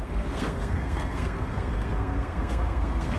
Somewhat unexpected - a short metal bridge over the brutalist concrete car park entrance is quite tuneful when slapped with the palm of my hand. The autobahn roar accompanies.
9 September 2020, 17:00